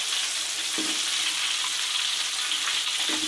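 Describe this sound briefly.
Tapioca-floured Indian mackerel sizzling in shallow hot oil in a pan, a steady hiss. A spatula is worked under the fish to turn them, giving a few light scrapes against the pan.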